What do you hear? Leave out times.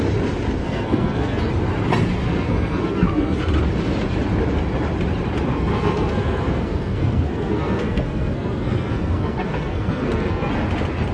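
Loaded freight cars (tank cars, boxcars and a lumber flatcar) rolling past: a steady noise of steel wheels on the rails.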